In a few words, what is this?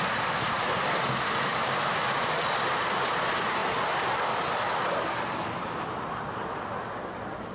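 steam train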